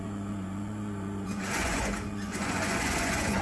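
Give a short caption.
Industrial sewing machine stitching in short runs.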